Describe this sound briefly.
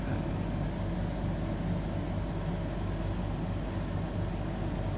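Steady low machine hum, a fan or air-conditioner type drone with a constant buzz of evenly spaced low tones, unchanging throughout.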